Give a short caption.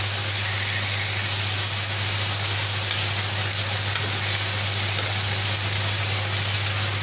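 Chicken breast fillets sizzling steadily in hot olive oil in a grill pan, over a steady low hum.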